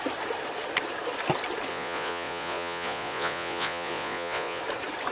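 Shallow river water trickling and lapping around a plastic gold pan as it is washed at the waterline, with a few faint clicks scattered through.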